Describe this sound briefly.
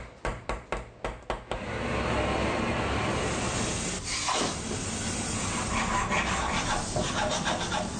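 Silversmith's workshop tool sounds: a small motor's whine that wavers in pitch.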